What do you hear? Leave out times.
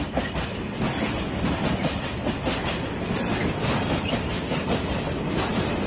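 Train of empty freight flat wagons rolling past as it gets under way behind a diesel locomotive, wheels clacking over the rail joints and running gear rattling in a steady stream of irregular clicks.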